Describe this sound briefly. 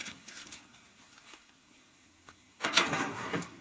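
Expanded-metal grates on angle-iron frames sliding into a steel water-heater-tank smoker, metal scraping and clattering.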